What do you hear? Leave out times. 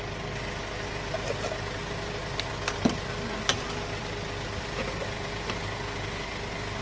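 Steady mechanical hum of street traffic and engines.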